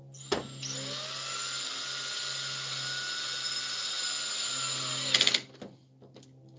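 Cordless drill/driver on its lowest clutch setting driving a screw into a TV's plastic back cover: a click, then the motor spins up and runs steadily for about five seconds, ending in a quick burst of loud clicks as the clutch slips on the seated screw before the motor stops.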